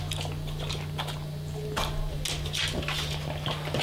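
Two dogs moving about on a hardwood floor: faint, scattered clicks and taps of claws on the boards, with a short sniff near the end.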